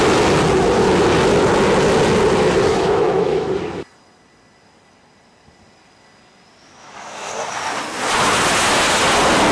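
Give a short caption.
Navy jet aircraft engines running at high power on a carrier flight deck during night launch operations.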